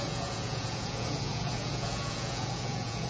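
Steady low mechanical hum with an even background rush, like a motor or fan running continuously.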